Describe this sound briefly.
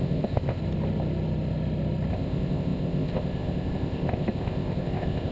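ATV engine running steadily as the quad rides a rough dirt trail, heard close up from the machine carrying the camera, with a rattle of small knocks from the rough ground.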